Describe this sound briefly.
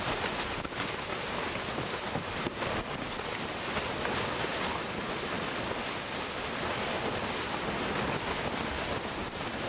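Steady wind noise on the microphone, mixed with water rushing along the hull of a sailboat under way.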